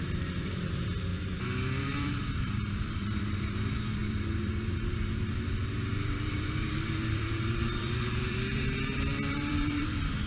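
Hercules K50 RL moped's 50 cc two-stroke engine running under way, its pitch rising slowly twice as it picks up speed.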